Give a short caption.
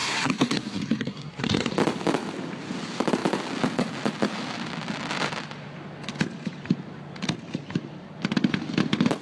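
Fireworks display: aerial shells launching and bursting in a steady barrage of bangs.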